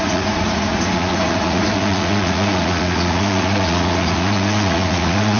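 Hoover Nextra front-loading washing machine in its wash tumble: water and suds sloshing around the load of net curtains as the drum turns, over a steady motor hum. A single sharp click right at the start.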